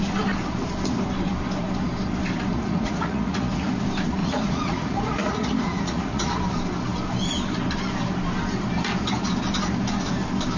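Long cake knife sawing and scraping through sponge cake as the brown crust is sliced off the layers, with a few sharp clicks about midway and near the end. A steady low hum lies underneath.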